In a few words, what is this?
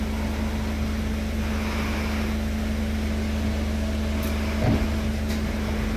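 machine hum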